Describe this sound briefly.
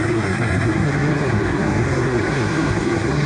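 Pulling vehicle's engine running at full throttle during a pull: a loud, steady, unbroken roar.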